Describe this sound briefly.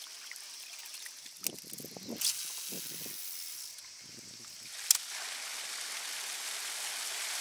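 Lake fountain starting up.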